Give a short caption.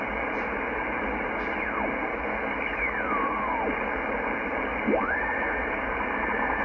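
Yaesu FTdx10 shortwave receiver putting out steady hiss and static in upper sideband while being tuned across the 19-metre band. Whistles glide up and down in pitch as the dial passes signals.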